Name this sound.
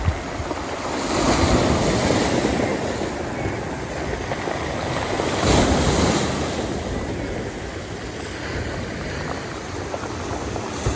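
sea waves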